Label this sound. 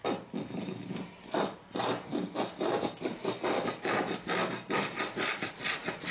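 squeeze bottle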